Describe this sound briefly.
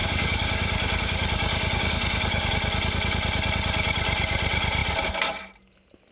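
Yamaha XT1200Z Super Ténéré's 1200 cc parallel-twin engine idling steadily.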